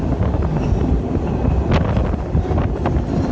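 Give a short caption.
Freight train rolling along, heard from aboard an intermodal container car: a steady rumble of steel wheels on rail with occasional sharp clicks and brief squeaks.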